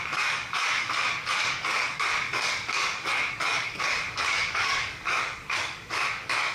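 Tall wooden pepper mill being twisted back and forth, grinding pepper in a steady rhythm of about three grinding strokes a second.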